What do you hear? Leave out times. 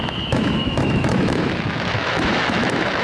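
Aerial fireworks shells launching and bursting in quick succession.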